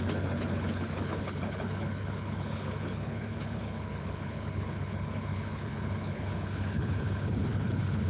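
Heavy diesel engine idling steadily, a low drone that grows a little louder near the end.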